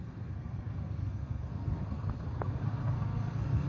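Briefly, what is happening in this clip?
Yamaha R15 V3 motorcycle ridden along a gravel track.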